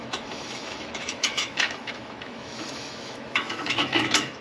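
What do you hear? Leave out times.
Small metal bolts, nuts and fender washers being handled and threaded together by hand, with irregular clicks, clinks and scraping of metal on metal as a bed-rack foot is bolted loosely to a truck's cargo rail.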